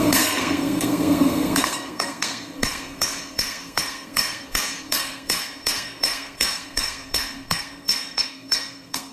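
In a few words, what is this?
hammer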